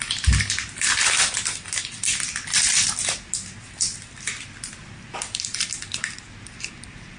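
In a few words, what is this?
candy wrapper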